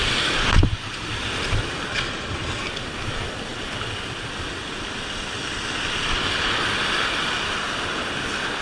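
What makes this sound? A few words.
surf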